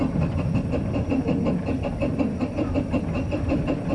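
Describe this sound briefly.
Narrow-gauge steam locomotive, the 0-4-2 saddle tank Sir Haydn, working along the line as heard from its cab: rhythmic exhaust beats and steam hiss over the wheels clattering on the track.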